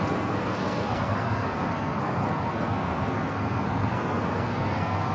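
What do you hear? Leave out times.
Steady road traffic on a busy city boulevard: cars passing continuously, their tyre and engine noise swelling and fading without a break.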